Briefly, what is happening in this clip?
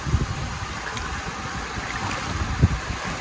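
Small waves washing onto a shallow shore.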